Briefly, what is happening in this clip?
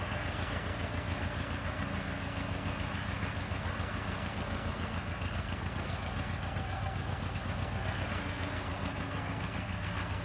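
Small engine of a zero-turn riding mower idling with an even, rhythmic beat.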